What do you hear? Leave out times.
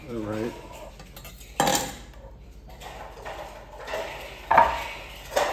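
Kitchen utensils and dishes clinking and knocking: four sharp knocks.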